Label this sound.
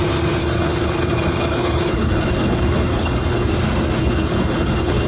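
thickness planer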